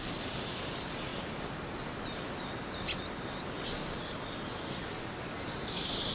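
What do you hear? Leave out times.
Outdoor ambience with birds chirping in several bursts of rapid, high trills over a steady background hiss.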